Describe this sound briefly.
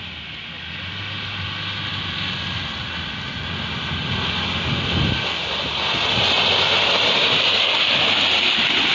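Land Rover Discovery Td5's five-cylinder turbodiesel engine running under load as it drives through mud.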